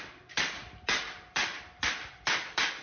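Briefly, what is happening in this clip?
Hammer blows on a cut-steel sphere fire pit, knocking the cut-out pieces loose.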